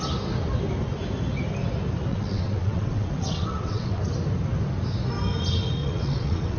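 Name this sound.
bird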